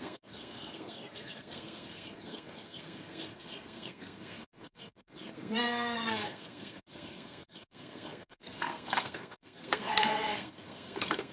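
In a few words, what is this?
goat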